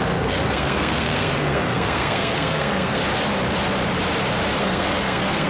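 Exhaust of a classic Holden sedan with its engine revved, heard at close range from the tailpipe. It is loud enough to overload the recording into distortion.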